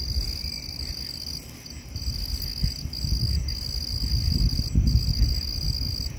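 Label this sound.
cricket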